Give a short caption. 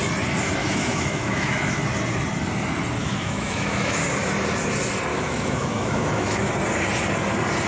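LPG gas torch burning with a loud, steady rush of flame as it is played over a pig carcass to singe off the hair.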